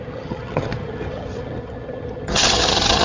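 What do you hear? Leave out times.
MIG welder arc on scrap steel.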